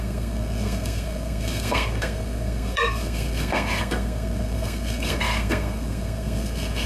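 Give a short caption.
Kitchen knife slicing a lemon on a wooden cutting board: about ten irregular sharp knocks of the blade meeting the board.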